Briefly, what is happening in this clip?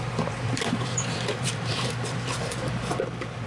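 A few scattered light clicks and taps of hands working on computer parts over a steady low hum.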